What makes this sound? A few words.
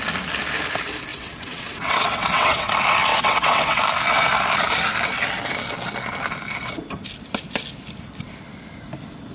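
water tap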